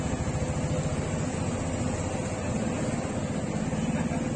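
Street traffic noise: a steady low engine rumble from vehicles on the road.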